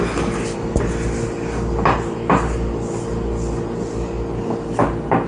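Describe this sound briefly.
A spatula tapping and scraping against a glass baking dish as dough is pressed flat into it.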